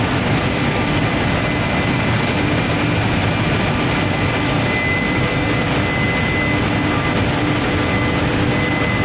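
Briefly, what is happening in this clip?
Continuous induction heat-treatment furnace line running: a loud, steady, even industrial noise with faint steady whines over it.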